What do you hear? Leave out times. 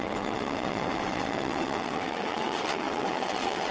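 Vintage 1920s subway train of BMT Standard and D-type Triplex cars passing close by, a loud rushing rumble with the wheels clattering over rail joints.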